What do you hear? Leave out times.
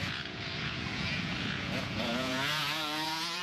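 Motocross bikes passing one after another through a dirt-track corner. Their engines rev up and down as the riders work the throttle.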